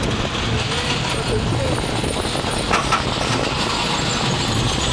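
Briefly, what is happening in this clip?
Steel roller coaster train running fast through its course, heard from on board: a loud, steady rumble of the wheels on the track mixed with wind on the microphone, with a few sharp clacks along the way.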